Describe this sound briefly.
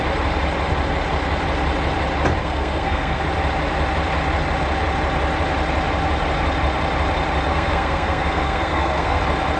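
Diesel railcar's engine idling at the platform, a steady hum.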